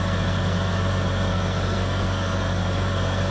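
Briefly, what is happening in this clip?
Side-by-side UTV's engine running at a steady pace while driving, heard from on board: a steady, unbroken drone.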